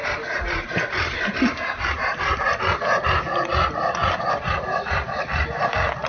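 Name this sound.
dog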